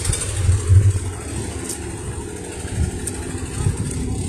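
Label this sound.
engine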